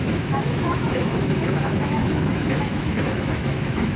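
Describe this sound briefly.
Argo Parahyangan passenger train's coaches rolling past as it pulls out, the rolling noise growing steadily louder.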